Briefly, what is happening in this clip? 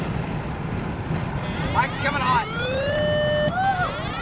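Steady road and wind noise inside a moving vehicle.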